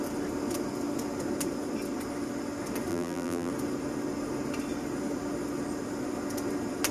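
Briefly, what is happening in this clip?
Small electric forge blower running steadily, a constant hum with the rush of air being forced through a charcoal forge. Scattered sharp clicks and crackles sound over it.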